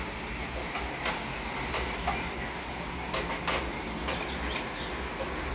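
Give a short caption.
Steady rain hiss with about nine irregular, sharp ticks of drops striking a hard surface close by.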